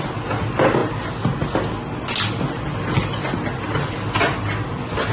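Cardboard shipping boxes handled on a stone tabletop: a few scattered light knocks, taps and scrapes, one of them sharper than the rest.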